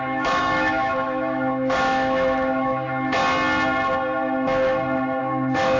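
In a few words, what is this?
church bell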